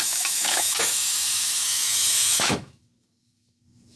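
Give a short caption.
Steady hiss of compressed air in a homemade pneumatic can crusher's air cylinder, hose and push-button 5/2 valve.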